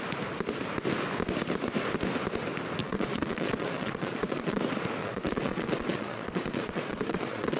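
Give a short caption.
Professional fireworks display firing continuously: a dense, rapid run of bangs and crackles from bursting fireworks, with no break.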